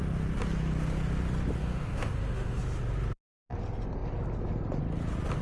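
Two-wheeler engine running steadily under way on a rough, rocky off-road track, with scattered knocks and rattles from the stony ground. The sound cuts out completely for a moment about three seconds in, then resumes.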